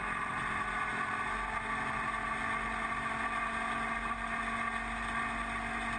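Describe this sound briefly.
IAME Leopard 125cc two-stroke kart engine running hard, a steady high-revving drone whose pitch climbs slowly and evenly.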